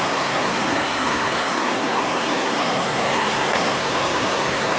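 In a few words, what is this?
river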